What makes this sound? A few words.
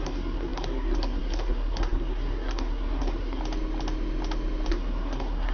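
computer mouse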